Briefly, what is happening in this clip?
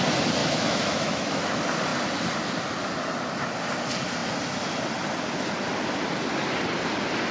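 Ocean surf: waves breaking and washing up a sandy beach in a continuous rush.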